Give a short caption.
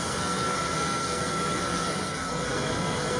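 Steady machinery drone and hiss with a thin, high, constant whine over it.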